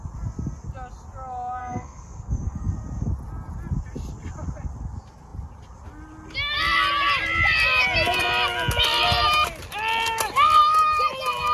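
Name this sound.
voice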